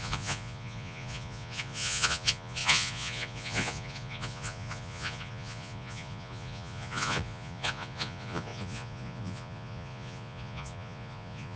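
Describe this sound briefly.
Hands handling scrapbooking papers and a sticker sheet: paper rustling and crinkling, with soft scrapes and light taps.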